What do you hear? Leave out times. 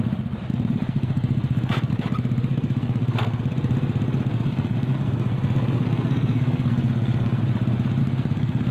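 Small motorcycle engine running at riding speed, heard from on the bike with road and wind noise, plus a few light clicks.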